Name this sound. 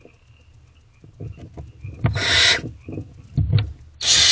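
barn owl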